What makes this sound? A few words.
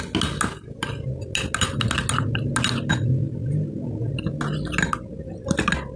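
spoon in glass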